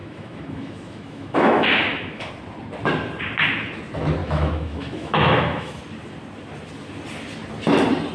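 Pool balls clacking during a shot: the cue strikes the cue ball and balls knock together in several sharp clacks about two seconds apart. A ball drops into a pocket and rolls away inside the table with a low rumble.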